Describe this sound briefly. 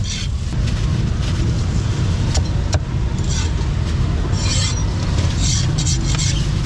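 Meat cleaver chopping roast pork on a thick wooden chopping board.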